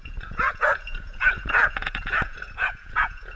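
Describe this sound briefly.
A pack of hunting dogs, spaniels among them, barking nonstop in rapid, overlapping barks as they hold a wild boar at bay.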